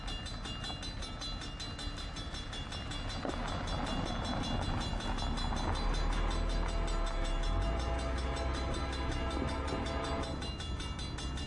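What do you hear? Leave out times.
Level-crossing warning bell ringing fast and steadily, starting suddenly as the crossing activates for an approaching train.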